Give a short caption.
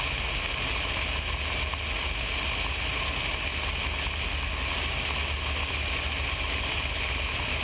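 Cessna 180 floatplane's six-cylinder piston engine and propeller running with a steady, unbroken drone.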